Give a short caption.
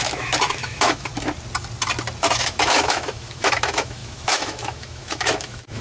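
Plastic toy guns being handled.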